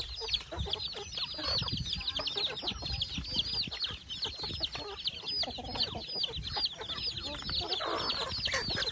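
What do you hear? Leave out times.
Domestic chickens feeding as a flock: many chicks peeping in a constant chorus of short high-pitched cheeps, with hens clucking among them.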